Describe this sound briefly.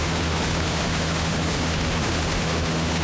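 Great Lakes biplane's piston engine and propeller droning steadily in flight, with a heavy rush of wind over the microphone.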